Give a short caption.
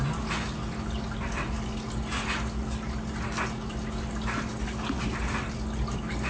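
Steady trickle of water from an aquarium, with a low steady hum under it. Scattered light clicks and rustles throughout.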